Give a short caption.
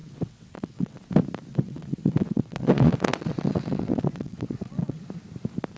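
Wind buffeting the microphone outdoors on a ski slope: a low rumble broken by frequent irregular thumps.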